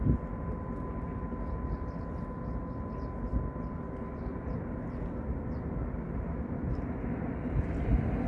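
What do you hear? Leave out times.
Outdoor waterfront ambience: a steady low rumble with a faint steady hum.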